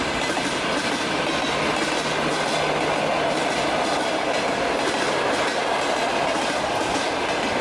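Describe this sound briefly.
Passenger train coaches rolling past, their wheels clicking again and again over the rail joints.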